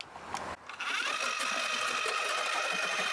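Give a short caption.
A few sharp clicks.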